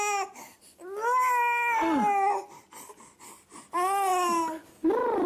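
Baby crying in drawn-out wails, four of them with short gaps between, each held on one pitch and then dropping at its end.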